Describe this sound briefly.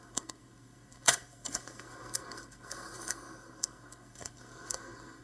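Paper manual and card handled and leafed through by hand: scattered soft clicks and rustles.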